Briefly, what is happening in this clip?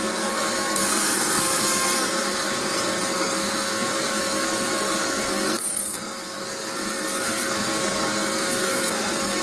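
Belt grinder running steadily with a constant motor hum while a steel knife blade is pressed against the abrasive belt in repeated passes. Each pass gives a brighter grinding hiss that comes and goes.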